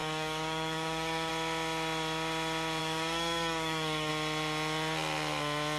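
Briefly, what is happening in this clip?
Chainsaw ripping lengthwise along the top of a peeled log to cut a flat.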